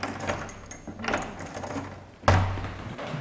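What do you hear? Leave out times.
Wooden interior door being handled and banged shut.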